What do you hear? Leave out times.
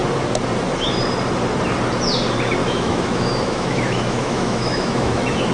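Outdoor ambience at the beehives: a steady hiss with a faint low hum of honeybees, and short bird chirps scattered throughout.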